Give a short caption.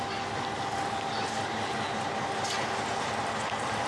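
Sri Lanka Railways Class M6 diesel locomotive running slowly toward the listener, its engine drone and a steady whine growing gradually louder as it approaches.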